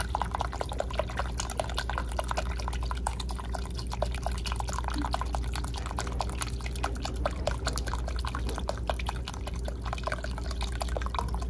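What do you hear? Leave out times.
Beef broth poured from a container over a beef roast in the pan.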